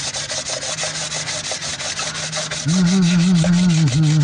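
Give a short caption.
Fast back-and-forth hand scraping and sanding on the top face of a Morris Minor's engine block, cleaning off old head-gasket residue and carbon.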